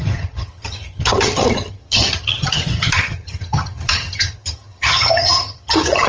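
Gloved hands working a fishing hook and line close to the microphone: irregular rustling and knocks, with some water splashing.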